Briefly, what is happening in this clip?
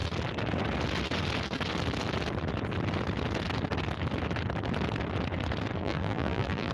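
A motorboat running at speed through chop, with wind buffeting the microphone.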